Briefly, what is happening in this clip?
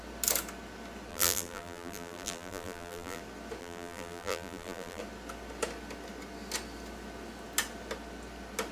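Screwdriver clicking and tapping against the metal parts of an IGT S+ slot machine coin hopper as it is worked on, in scattered, irregular clicks over a steady low hum.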